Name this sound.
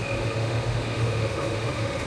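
motor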